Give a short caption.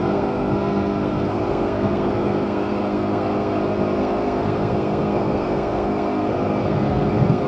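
BMW G 310 R's single-cylinder engine through its stock Euro 5 exhaust, heard from the rider's seat under way.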